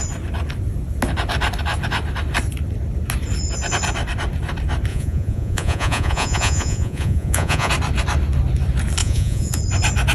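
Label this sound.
scratch-off ticket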